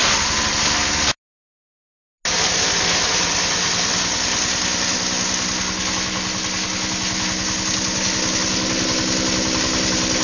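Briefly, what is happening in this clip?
Small stationary engine running steadily, driving a straw and coconut-frond chopper, with a hiss of machinery over the engine note.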